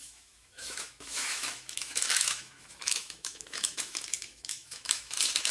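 A small clear plastic accessory bag and the packing sheet crinkling and rustling in the hands, in irregular crackling bursts. It starts about a second in and is loudest around two seconds in and near the end.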